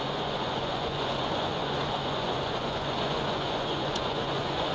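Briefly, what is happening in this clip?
Steady wind rush and engine noise from a Honda Gold Wing motorcycle cruising at highway speed, with an even low drone under it.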